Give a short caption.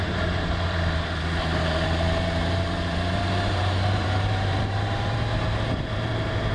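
BMW K1300R inline-four motorcycle engine running on the move, its pitch rising slowly several times as the throttle opens, under a steady rush of wind and road noise.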